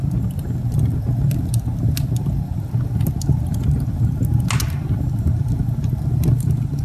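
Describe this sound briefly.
Wood fire burning in a fireplace.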